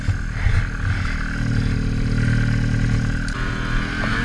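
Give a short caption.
Snowmobile engine idling while the sled sits stuck in deep powder, with scraping as snow is dug away by hand.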